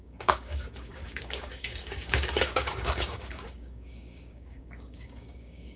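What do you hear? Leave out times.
A knife cutting up a raw whole chicken on a cutting board.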